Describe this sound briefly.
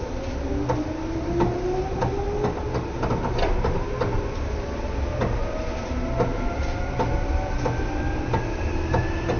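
Seibu 2000 series electric train pulling away and accelerating, heard inside the car: the traction motor and gear whine rises steadily in pitch as the train gathers speed.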